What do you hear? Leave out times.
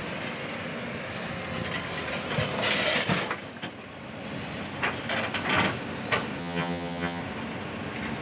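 Tracked hydraulic excavator's diesel engine running steadily under load as it pushes its bucket against the ground.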